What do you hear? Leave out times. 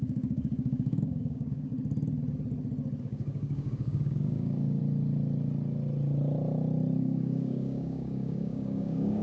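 Riding a Honda Beat scooter.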